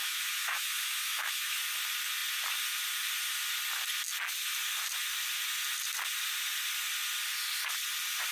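Steady hiss with scattered small ticks and taps as a small circuit board, a soldering iron and solder wire are handled for hand soldering. The loudest taps come in a quick cluster about halfway through.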